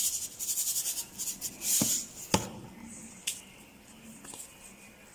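Salt sprinkled over seasoned rice in a plastic tub: a soft, fine rustle, followed by a few light clicks and knocks.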